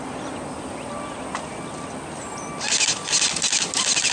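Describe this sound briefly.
Airsoft guns firing full-auto bursts of rapid clicking shots.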